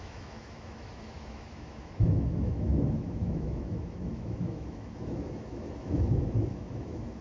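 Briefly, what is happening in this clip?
Thunder during a severe thunderstorm.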